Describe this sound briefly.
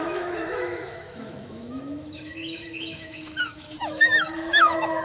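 Wolf pups yipping in short, sharp yelps that fall in pitch.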